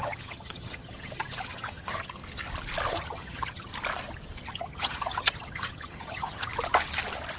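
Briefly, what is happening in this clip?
Hands and legs splashing and sloshing in shallow muddy water while groping through the mud for fish.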